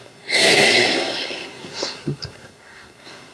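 A man's long breathy sigh, about a second long and fading out, after a couple of small mouth clicks.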